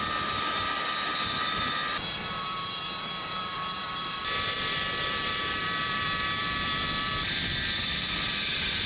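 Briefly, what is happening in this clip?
AV-8B Harrier II's Pegasus turbofan jet engine running on the deck, a steady roar with a high-pitched whine that shifts abruptly in pitch and level several times.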